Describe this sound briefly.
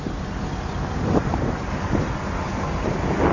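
Gusty wind buffeting the microphone: a continuous low rushing that swells and eases.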